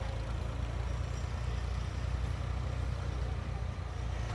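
Ford farm tractor engine running steadily with a low, even drone while it pulls a trailer through shallow water.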